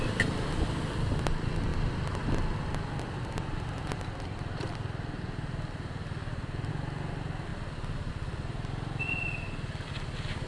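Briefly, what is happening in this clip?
Motorcycle riding in city traffic: steady engine and road rumble, heavy in the low end.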